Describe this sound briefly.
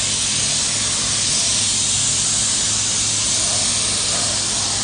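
Compressed-air gravity-feed spray gun hissing steadily as it sprays paint, with a low steady hum underneath.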